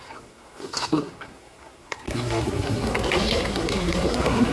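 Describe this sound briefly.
Close-miked mukbang eating: a man biting into crispy fried chicken, with many sharp crunches and crackles of the skin and chewing.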